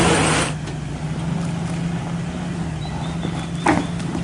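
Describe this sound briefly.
Four-wheel drive towing an off-road camper trailer slowly over a rocky dirt track.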